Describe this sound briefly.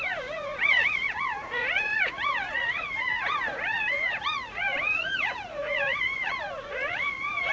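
Newborn Bichon Frise puppies squealing and whining, several thin, wavering cries overlapping almost without pause.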